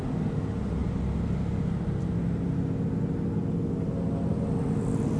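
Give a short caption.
A car engine idling steadily.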